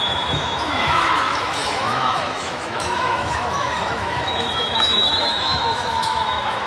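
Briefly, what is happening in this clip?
Indoor volleyball rally in a large, echoing gym: the ball being struck and bouncing, sneakers squeaking on the hardwood court, and a steady chatter of players' calls and spectators' voices.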